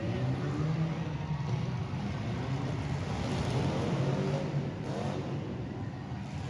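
Demolition derby cars running and revving their engines on a dirt arena. The engine note rises and falls in pitch as they accelerate.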